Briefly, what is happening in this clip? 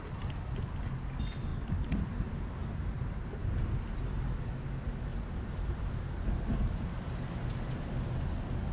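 City road traffic, cars passing, heard from a moving bicycle, with a low rumble of wind on the microphone.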